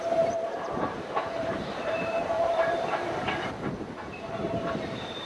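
Steam train of ex-Queensland Railways locomotive 218A heard at a distance: rumble and clatter of the train, with a steady high tone that breaks off and comes back.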